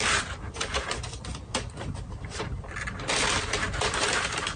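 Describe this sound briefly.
Hands handling a gingerbread house kit's pieces and candies on a tabletop: irregular bursts of rustling and crinkling with small clicks and taps.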